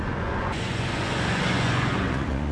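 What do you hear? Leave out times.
Vehicle driving on soft beach sand: its engine runs steadily under load beneath a loud, even rush of noise.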